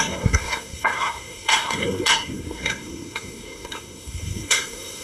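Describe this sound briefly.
Ceramic soup spoon scraping and clinking against a ceramic plate and bowl, a run of sharp, irregular clinks as mashed chicken is pushed off the plate into broth.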